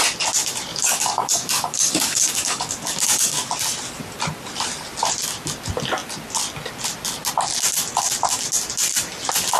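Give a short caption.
Kittens playing: a busy, uneven run of scratchy rustles and light clicks from claws and toys, with a few short mews among them.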